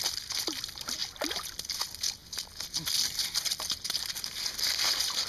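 A small northern pike flopping on crushed ice and slush beside an ice-fishing hole: irregular short knocks, slaps and crunches of ice chips, with a few brief falling squeaks mixed in.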